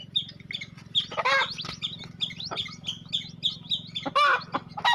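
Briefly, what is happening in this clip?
Chickens clucking.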